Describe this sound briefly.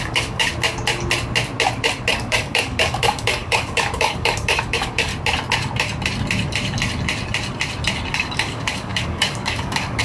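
Three raw eggs being beaten briskly in a bowl with a metal spoon.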